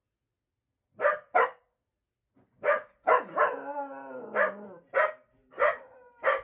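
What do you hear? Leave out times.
Cocker spaniel barking.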